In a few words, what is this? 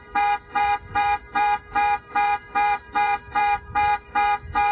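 car alarm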